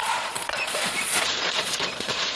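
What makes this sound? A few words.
hatchet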